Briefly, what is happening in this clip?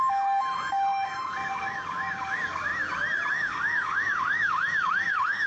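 Emergency-vehicle sirens from a slowly passing convoy of fire engines and ambulances, several at once.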